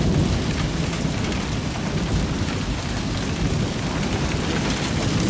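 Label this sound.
thunderstorm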